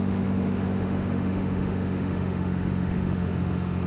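Yamaha YZF-R125's 125 cc single-cylinder four-stroke engine running at a steady cruise, its engine note even, under wind and road noise.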